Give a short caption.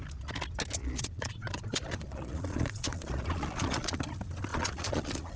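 Plastic housing of a handheld vacuum cleaner being handled and taken apart with a screwdriver: many irregular clicks, taps and knocks of hard plastic and the tool, over a steady low hum.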